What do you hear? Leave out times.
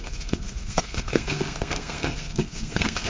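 Hands squeezing and crumbling soft, powdery white blocks dusted with glitter: irregular soft crunches and crackles as the blocks break apart into loose powder, with a few sharper cracks scattered through.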